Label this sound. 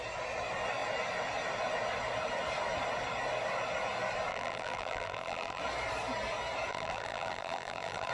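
heat gun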